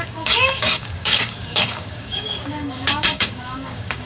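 A metal ladle stirring in a pan of fish soup, clinking sharply against the pan about six times.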